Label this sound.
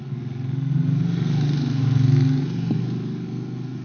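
vehicle engine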